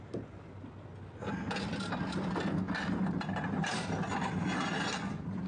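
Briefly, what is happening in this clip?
A man eating fried red tilapia dipped in sambal belacan.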